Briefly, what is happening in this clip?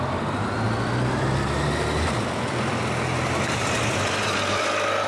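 A heavy vehicle running past with a steady low rumble and a faint whine that rises and falls in pitch. The sound grows louder.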